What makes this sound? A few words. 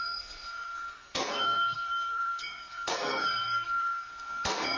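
pistol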